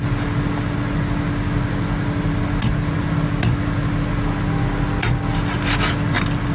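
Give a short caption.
Meat cleaver chopping through chicken on a wooden cutting board.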